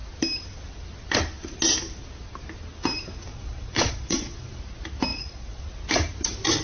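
Spot welder pen discharging into a 0.4 mm metal strip: a series of about ten sharp snapping cracks, some in quick pairs and triples, the loudest about one and a half seconds in. A few short high beeps fall between them. The strip turns out not to be welded firmly at this thickness.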